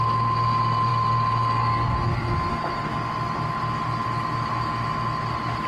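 Electric rotary-vane refrigeration vacuum pump running steadily with a low hum, evacuating an air conditioner's refrigerant lines through the low-side port to clear out air let in by a leak. A steady high whine in its sound fades about two seconds in, and the hum turns rougher.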